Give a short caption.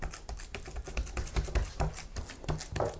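Hands patting and pressing raw minced-meat kebab mixture flat in an enamel tray.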